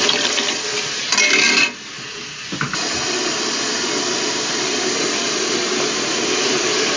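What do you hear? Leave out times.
A stock pot of soy sauce and mirin simmering liquid bubbling at the boil. Seasoning is poured in and a metal ladle stirs it, with about five short, louder pouring or splashing bursts spread through.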